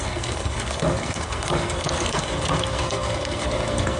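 Fillet knife chopping through a small trout behind the head and striking the metal tailgate beneath: three sharp knocks about a second apart, starting about a second in, with fainter taps between.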